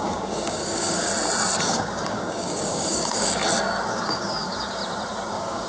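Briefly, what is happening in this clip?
Turkey vultures hissing: two long hisses one after the other.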